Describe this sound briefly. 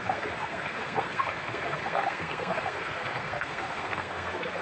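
Shallow rocky stream below a small waterfall: a steady rush of water with many small splashes as it runs over the stones.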